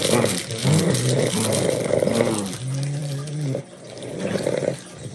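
Dogs growling in play during a tug-of-war over a plush toy, in a string of low, rough growls with a longer held growl about halfway through.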